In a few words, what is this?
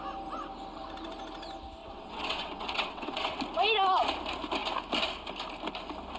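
footsteps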